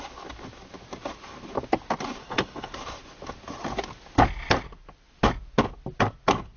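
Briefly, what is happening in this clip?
Hands knocking and pressing the plastic passenger airbag cover down into a 2014 Skoda Fabia's dashboard.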